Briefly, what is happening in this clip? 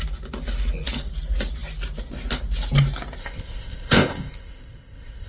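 A knife cutting and prying at product packaging: scraping, crinkling and small clicks.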